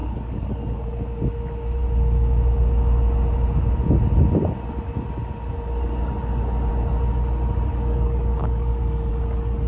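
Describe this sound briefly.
Hydraulic pump of a Versalift VST-50 bucket truck's boom system whining at a steady pitch over the low rumble of the RAM 5500's 6.4-litre gas V8 running, as the boom is operated.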